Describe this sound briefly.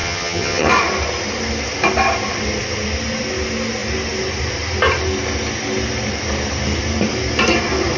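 Potato slices deep-frying in oil in an aluminium pot, a steady sizzle.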